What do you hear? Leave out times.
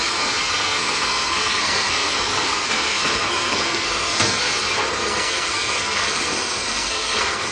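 Mutton, tomatoes and green chillies sizzling and bubbling in a karahi over high heat, a steady hiss, with a few sharp clinks of the cook's spoon against the pan.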